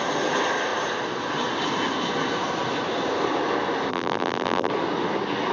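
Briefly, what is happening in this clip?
Airbus A320-232 with twin IAE V2500 turbofans at takeoff thrust.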